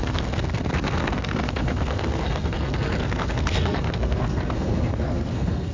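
Wind buffeting the microphone: a loud, steady low rumble with crackling, easing slightly near the end.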